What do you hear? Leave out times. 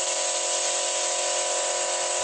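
Petrol car engine running steadily while carbon-cleaner fluid is fed into it from a canister, with a steady hiss over the engine note.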